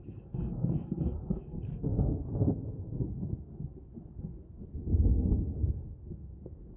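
Thunder rolling: a low rumble that swells about half a second in, peaks twice, the loudest near the middle, and fades toward the end.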